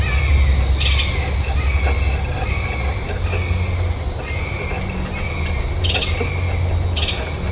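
A bird repeating a short falling chirp about twice a second, with a few brief higher buzzy notes mixed in, over a low wind rumble.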